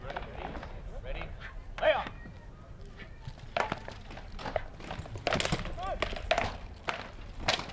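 Rattan weapons striking shields and armour as two armoured fighters trade blows: a run of sharp knocks, thicker and louder in the second half, with onlookers' voices talking in between.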